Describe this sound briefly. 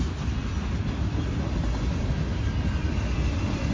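Freight train cars rolling past close by.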